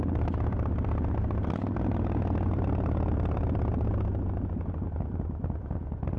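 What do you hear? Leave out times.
Harley-Davidson Forty-Eight 1200's air-cooled V-twin through loud Vance & Hines exhaust pipes, heard on the move.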